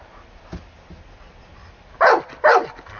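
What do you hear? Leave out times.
Giant Schnauzer barking at a squirrel up a tree.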